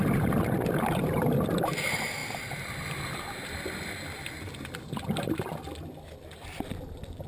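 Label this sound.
scuba regulator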